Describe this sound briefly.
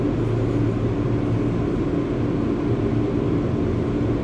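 Steady running noise heard from inside an R160 subway car as the train travels through the tunnel: wheels rumbling on the rails with a constant low drone from underneath the car.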